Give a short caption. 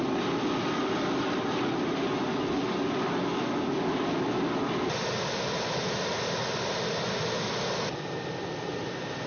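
F-16 fighter jet engines running on the ground.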